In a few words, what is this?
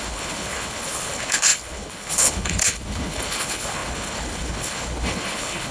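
paintbrush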